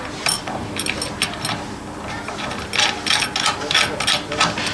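Small metal clicks and scrapes of a bolt being turned by hand into an angle grinder's gearbox housing, fixing a welded steel bracket in place. The clicks come sparsely at first, then in a quick run of them over the last two seconds.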